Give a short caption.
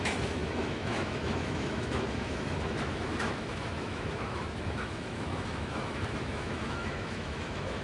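Freight cars of Norfolk Southern train 192 rolling past at close range: a steady rumble of steel wheels on rail, with scattered sharp clicks and clunks as the wheels cross the rail joints.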